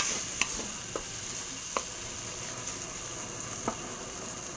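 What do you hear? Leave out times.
Sliced sausage and tomatoes sizzling in oil in an aluminium wok, with a steady hiss, while a wooden spatula stirs them, scraping and knocking against the metal pan now and then.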